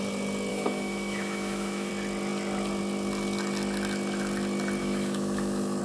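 DeLonghi espresso machine's pump running with a steady hum while espresso streams from its twin spouts into a glass, with a small click about half a second in.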